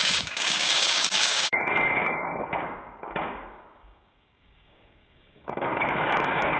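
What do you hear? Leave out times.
Plastic dominoes toppling in a chain on a hardwood floor: a rapid, dense clatter of many small clicks.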